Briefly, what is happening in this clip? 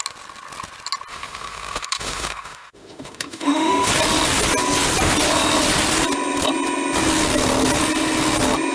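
A rag wiping cellulose sanding sealer onto a pine and plywood bowl held still on the lathe, in many short strokes.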